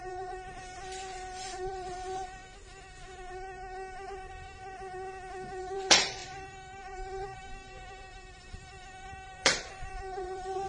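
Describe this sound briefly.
Mosquito whining: one steady high hum that breaks off briefly now and then. Four sharp hits cut across it.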